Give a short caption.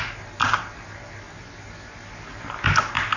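Computer keyboard typing in short bursts of keystrokes with pauses between them.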